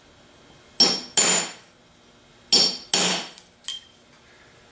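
Hammer striking a chisel to stake the cast drive-end housing of a 42MT starter around its new bushing, so the bushing can't work its way back out: four sharp metallic blows in two quick pairs, each ringing briefly, followed by a light click.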